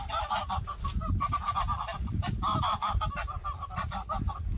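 Domestic geese honking together in a rapid series of short calls, breaking off shortly before the end.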